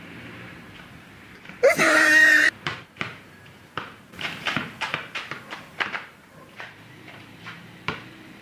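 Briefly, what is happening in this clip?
A basketball dribbled on a concrete court.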